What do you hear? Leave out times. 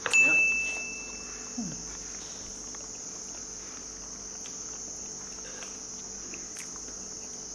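A steady, high insect chorus keeps up in the background. Over it come the scattered clicks and clinks of spoons and forks on plates and bowls.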